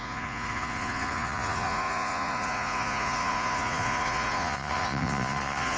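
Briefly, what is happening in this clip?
Belarus 510 tractor's diesel engine running steadily as it tills a field, growing louder as the tractor comes closer.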